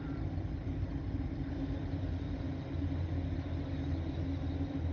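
Corvette V8 engines running at parade pace as the cars roll slowly past, a steady low rumble that grows slightly louder about halfway through.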